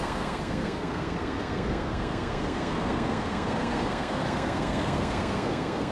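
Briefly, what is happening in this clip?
Surf breaking on a sandy beach with wind: a steady, even rush that holds level throughout.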